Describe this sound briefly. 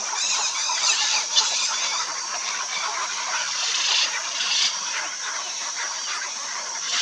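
Macaw squawks: a handful of short, harsh, honk-like calls.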